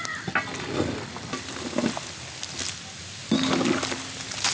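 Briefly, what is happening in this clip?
Mutton pieces sizzling as they fry in ghee in a large metal wok, stirred and scraped with a long-handled spoon.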